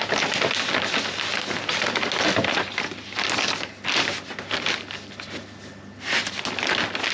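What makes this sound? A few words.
plastic bag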